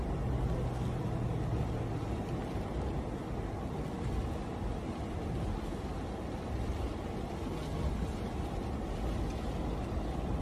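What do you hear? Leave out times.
Car driving through floodwater: a steady rush of water spray and tyre noise.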